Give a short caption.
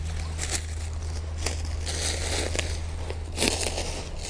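Dry fallen leaves and twigs crackling and rustling as gloved hands push through the leaf litter and cut small mushrooms with a knife. Scattered sharp snaps come over a steady low rumble.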